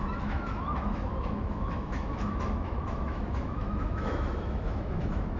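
Chairlift running: a steady low rumble with scattered clicks and a wavering, squealing whine.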